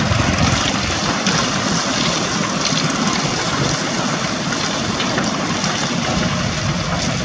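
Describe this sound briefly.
Diesel engines of sand-laden light dump trucks running steadily as the trucks drive along a wet, muddy track, a continuous engine drone.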